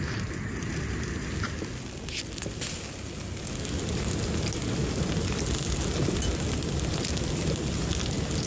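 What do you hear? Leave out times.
Vegetables sizzling on a wire grill over charcoal embers, with scattered small crackles and pops from the coals over a low steady rumble.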